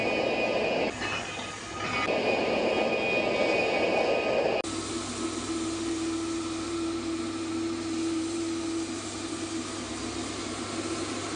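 Angle grinder grinding a weld on a steel vessel head flat, a dense gritty noise with a steady whine in it that eases briefly about a second in. About four and a half seconds in it cuts off abruptly to a steady machine hum.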